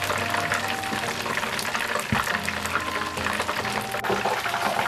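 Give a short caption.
Batter-coated chicken pieces deep-frying in hot oil.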